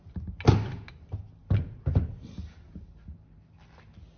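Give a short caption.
Hand tools and parts of a brush cutter being handled during repair: scattered clicks and knocks.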